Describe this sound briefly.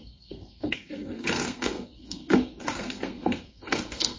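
Hand ratchet and socket clicking in short, irregular runs, with taps of the metal tool, as rusted fasteners are worked loose.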